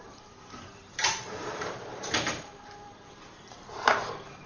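Metal baking tray pulled out along the oven's rack runners: a sharp clank about a second in, then a louder metal clatter with a brief high ring around the middle, and one more knock near the end.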